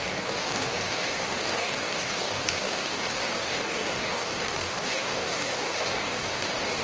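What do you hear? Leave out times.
Steady rain falling on trees and a lawn: an even hiss with a few sharper single drop ticks.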